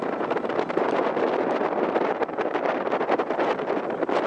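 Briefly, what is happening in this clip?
Steady rush of wind and water on the open deck of a harbour cruise ship under way. The wind buffets the microphone.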